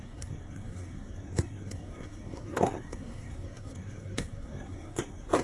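Metal fork stirring shredded cheese into egg in a glass bowl, with scattered sharp clinks of the fork against the glass; the loudest is about two and a half seconds in.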